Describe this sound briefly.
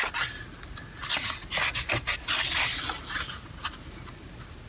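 Pages of a paper pad being flipped and slid over one another.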